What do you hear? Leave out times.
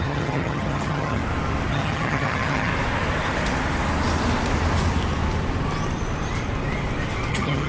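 City street ambience: road traffic running by with a steady low rumble.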